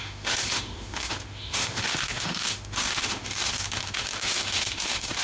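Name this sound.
plastic bag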